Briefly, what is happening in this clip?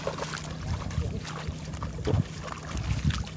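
Flood water splashing and sloshing in many small, irregular splashes as people wade and work their hands in waist-deep water.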